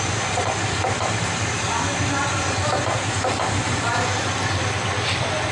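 Wooden spatula pressing and scraping a naan in a nonstick frying pan: a few short scrapes and taps, about half a second in, around two and a half seconds in and near the end, over a steady background hiss.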